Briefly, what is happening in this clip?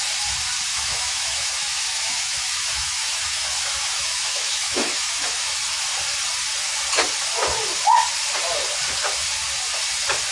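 Electric coil stovetop being wiped down by hand: a few sharp knocks and clatters against the burners, over a steady hiss.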